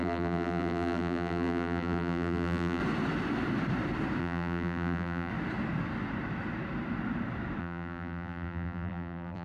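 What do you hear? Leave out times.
An R160 subway train's electric propulsion accelerating away from a stop.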